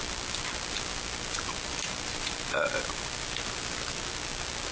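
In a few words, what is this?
burp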